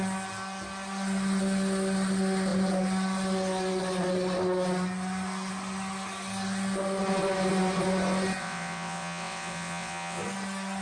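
Electric random orbital sander running steadily against plywood, a constant motor hum with the hiss of the pad on the wood, dipping briefly in level a few times as it is moved over the panel.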